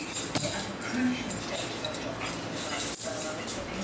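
A dog playing with a toy on carpet, its collar jingling again and again as it moves, with a few light knocks.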